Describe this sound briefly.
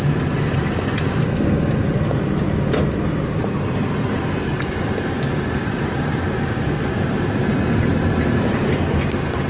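Steady low engine and tyre rumble heard from inside the cabin of a moving car, with a few faint clicks.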